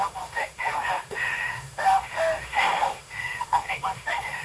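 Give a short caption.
An older woman's voice speaking in a recorded answerphone message, played back through a mobile phone's small speaker.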